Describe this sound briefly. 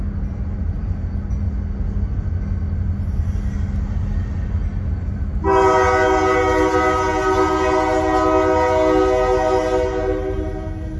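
Union Pacific freight train's diesel locomotives rumbling steadily as they approach.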